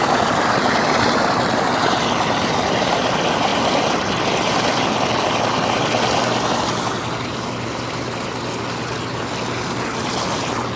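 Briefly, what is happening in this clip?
Hot tub jets churning the water: a steady rushing, bubbling wash of water and air with a low steady hum beneath.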